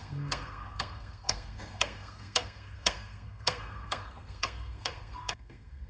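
Camshaft sprocket gears on an Audi third-generation 3.0 TDI engine clicking metal-on-metal as the sprocket is rocked back and forth by hand, about two clicks a second: the gear teeth knocking through the play between the sprockets.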